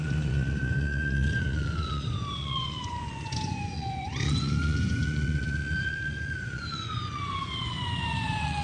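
Emergency vehicle siren on a slow wail: the pitch climbs a little, slides down over about three seconds, then snaps back up, twice. A steady low rumble runs underneath.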